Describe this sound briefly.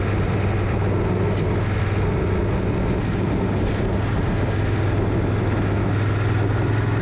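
Yamaha Ténéré 700's parallel-twin engine running while under way.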